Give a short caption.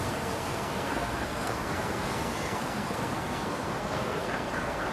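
Steady rushing wind noise on the microphone over choppy open water.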